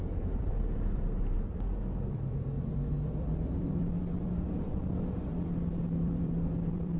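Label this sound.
bus engine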